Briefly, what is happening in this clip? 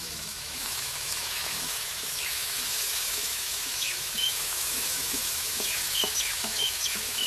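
Tomatoes, green chillies and onions sizzling in hot oil in a metal karahi, stirred with a wooden spatula that scrapes through the masala.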